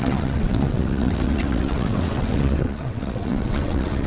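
Wind buffeting the microphone over the wash of the sea around a small boat: a loud, steady rumble and hiss.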